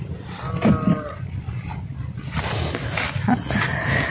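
A cow lowing faintly in the distance with one short call about a second in. It is followed by soft scraping as a shovel works dry, sandy soil into a planting hole.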